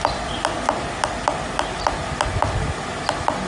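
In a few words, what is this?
push button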